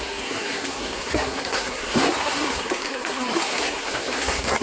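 Shallow stream running, with a few short splashes from footsteps wading through the water.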